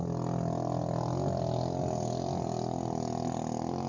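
Motorized outrigger boat's engine running steadily at high speed as the boat races across the water.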